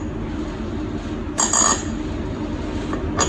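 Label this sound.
brake caliper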